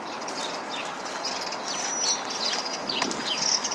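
Small birds chirping with many short, high calls, one of them a thin held whistle about halfway through, over a steady outdoor background hiss.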